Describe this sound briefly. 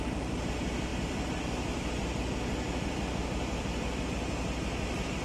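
Steady drone of a ship's engine room: machinery and ventilation running evenly, a dense hum with a few steady tones and no change in level.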